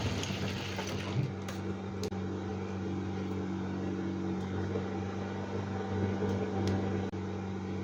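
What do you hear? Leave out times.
Industrial sewing machine running steadily, stitching a seam, with a constant low hum.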